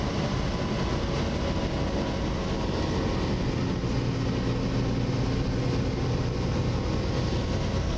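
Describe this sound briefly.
Volvo B7TL double-decker bus on the move, heard from the upper deck: its six-cylinder diesel running under a loud, steady whine from the engine cooling fan, the sound known as the 'hoover'. The whine holds one pitch, shifting slightly up or down a few times as the bus changes speed.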